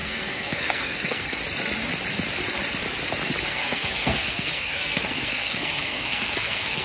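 Flowing water: a steady, even rush, like a stream or small spillway running nearby.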